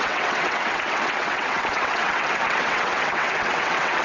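Audience applauding steadily, a dense unbroken mass of hand claps.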